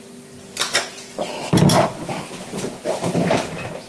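Handling noises of a plastic milk bottle as its screw cap is twisted open: a few small clicks and rustles, with one sharper knock a little under two seconds in.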